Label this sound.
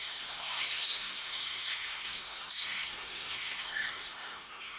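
bird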